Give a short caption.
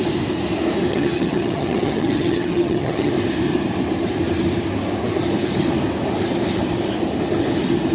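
Container freight train's wagons rolling past close by: a steady, loud rumble and clatter of steel wheels on the rails.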